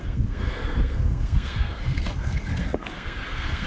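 Wind rumbling on the microphone and water against a plastic kayak hull, with a few faint clicks or knocks.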